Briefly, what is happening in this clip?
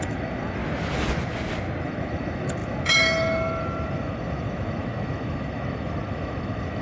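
Steady rushing of Niagara Falls' water.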